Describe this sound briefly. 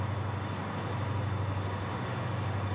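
Three EMD diesel-electric locomotives, turbocharged 16-cylinder 645 engines, working hard as they lug a heavy train up a steep grade. The engines run steadily.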